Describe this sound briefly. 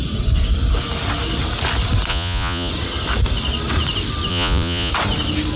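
Crickets chirping in a steady, rapid high-pitched trill, faint, with a few sharp clicks and knocks scattered through.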